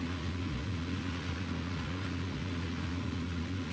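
Flat rice noodles stir-frying in a wok, heard as a steady rushing noise over a constant low hum.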